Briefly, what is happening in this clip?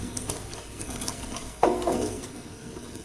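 Halved button mushrooms being pushed by hand off a steel plate into a pot of boiling gravy.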